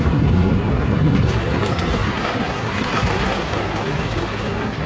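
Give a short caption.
HST Class 43 diesel power car running as the train approaches slowly over the points, a steady low engine hum with scattered clicks from the wheels on the track.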